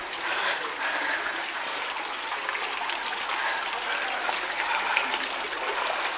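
Indoor tiered fountain, water falling steadily and trickling into its basin.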